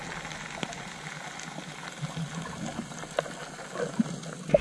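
Underwater sound picked up by an action camera in its housing: a steady water hiss with scattered small clicks and bubble pops, turning into louder, busier water sounds near the end as the freediver breaks the surface.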